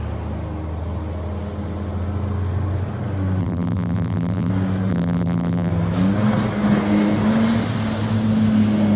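Avon 400DL jet-drive boat's engine running at speed, a steady drone that dips in pitch briefly just after five and a half seconds in and rises again. It grows louder as the boat comes closer, with a rush of water spray about six seconds in.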